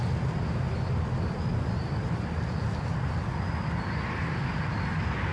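Steady outdoor background noise: a low rumble with a faint, wavering high trill above it.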